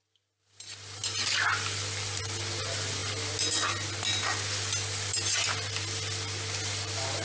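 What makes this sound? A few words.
frying food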